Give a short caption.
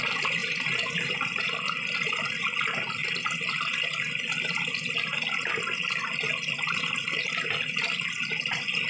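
A small mountain stream spilling down a narrow gap between boulders, splashing steadily.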